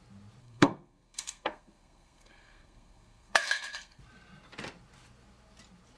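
Clicks and clinks of hand tools and metal parts: a sharp click about half a second in, the loudest, then a few lighter clicks, and a clatter about three and a half seconds in as the screwdriver is set down on the bench and the metal CD player case is handled.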